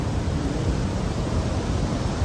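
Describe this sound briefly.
Steady rushing of Montmorency Falls, a large 83-metre waterfall: an even, unbroken noise.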